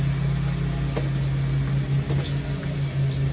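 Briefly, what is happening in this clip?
Wheels of two Onn large party speakers rolling over a concrete sidewalk, rumbling with scattered clicks and rattles as they cross the joints. A steady low hum sounds throughout.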